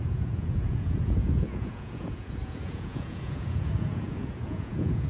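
Low, steady rumble of street traffic, with wind buffeting the microphone.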